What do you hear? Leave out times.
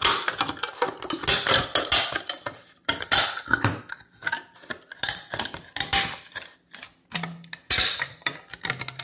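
Kitchen knife blade punching and levering through the lid of a tin can, a fast irregular run of sharp metallic clicks and scrapes as the cut is worked around the rim.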